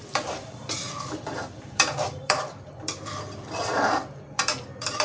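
Metal spoon stirring thick onion-tomato masala in a metal kadai, with irregular clinks and scrapes against the pan, one longer scrape about four seconds in.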